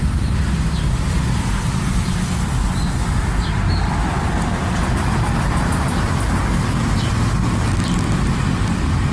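Outdoor background noise: a steady low rumble with a hiss that swells in the middle, and a few faint high bird chirps.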